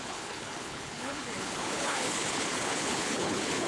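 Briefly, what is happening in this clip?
Sea waves breaking and surging against a stone sea wall and steps, with wind blowing on the microphone.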